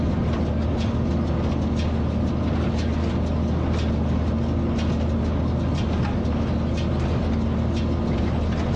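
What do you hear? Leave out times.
Tractor engine running steadily under load while powering a small square hay baler.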